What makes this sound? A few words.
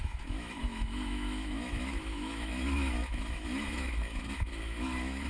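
motorcycle engine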